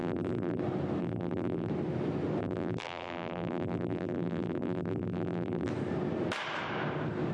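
Baseball bat hitting pitched balls twice, about three and a half seconds apart, each a sharp crack with a short ringing tail. Under them runs a steady hum with a low drone.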